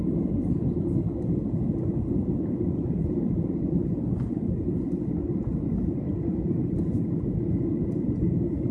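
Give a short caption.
Jet airliner cabin noise heard from a window seat over the wing in flight: a steady deep rush of engine and airflow noise, with a faint thin whine held high above it.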